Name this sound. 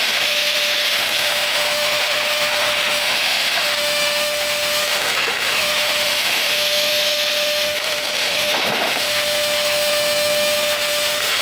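vacuum cleaner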